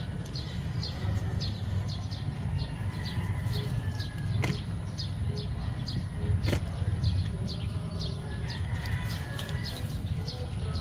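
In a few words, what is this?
bird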